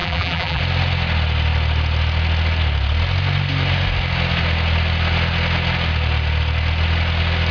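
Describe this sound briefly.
Homemade backhoe's Wisconsin engine running steadily under the operator's control. Its note shifts briefly a few times as the boom and bucket are worked hydraulically.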